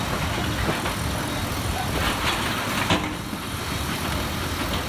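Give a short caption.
Komatsu hydraulic crawler excavator's diesel engine running steadily under load.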